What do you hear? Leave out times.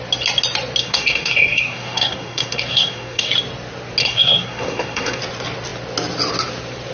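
Metal spoon clinking and scraping against a metal wok while prawns are stirred in sauce.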